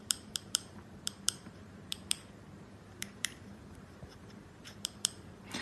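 Small push-buttons on an e-bike display's handlebar control pad clicking faintly: about a dozen sharp clicks, mostly in quick pairs, as a menu setting is stepped through one press at a time.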